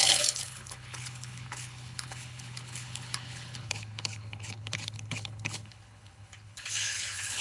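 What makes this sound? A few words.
water tap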